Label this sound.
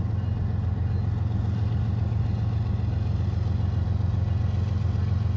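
locomotive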